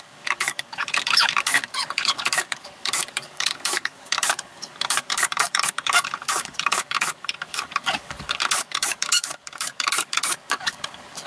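Cordless drill-driver taking screws out of a wooden shipping crate: a dense, irregular run of rapid clicks.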